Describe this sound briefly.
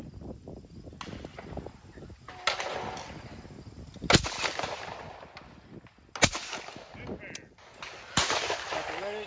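Shotgun shots at clay targets.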